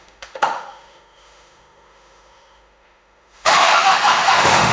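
Harley-Davidson Switchback's V-twin, fitted with an aftermarket exhaust, started up. A click about half a second in, then quiet. A little over three and a half seconds in the engine cranks and fires suddenly and loudly, settling into a steady idle.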